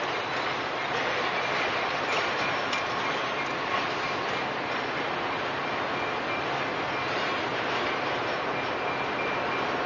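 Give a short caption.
Bilevel passenger train rolling past over yard trackwork.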